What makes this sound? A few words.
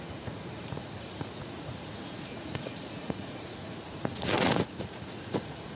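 dry leaves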